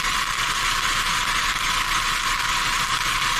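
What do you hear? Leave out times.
Heavy rain falling, a steady even hiss with the low end cut away.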